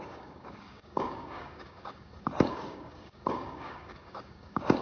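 Two forehand strokes of a tennis racket hitting the ball, about 2.3 s apart. Each sharp crack comes just after the ball's bounce on the court, with a softer knock about a second before each shot and light footsteps between.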